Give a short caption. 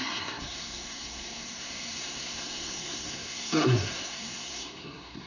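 A toilet flushing.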